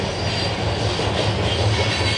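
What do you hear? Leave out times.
Freight cars of a passing train rolling by: a steady noise of steel wheels on rail with a rhythmic clickety-clack of the wheelsets.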